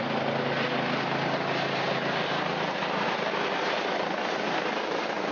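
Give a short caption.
Medical helicopter's rotor and engine noise as it comes in and lands.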